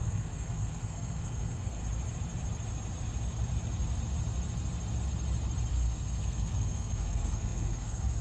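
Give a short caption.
Male annual cicadas buzzing.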